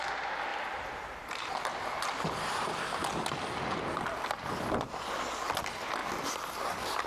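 Ice skate blades scraping and carving on rink ice, with sharp clacks of hockey sticks on the puck and the ice. There is a heavier thud about five seconds in.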